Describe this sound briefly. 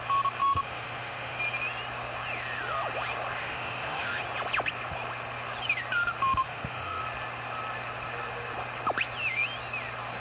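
Heathkit SB-310 shortwave receiver's speaker giving steady band noise and hiss while the main tuning dial is turned across the 20-meter amateur band. Short whistles and garbled signals glide up and down in pitch or hold briefly at one note as stations drift through the passband.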